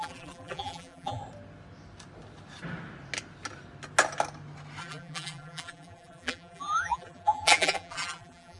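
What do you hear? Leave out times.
Hard plastic shape blocks knocking and clicking against a plastic shape-sorter cube as they are handled and pushed into its holes: a string of irregular sharp clicks and knocks.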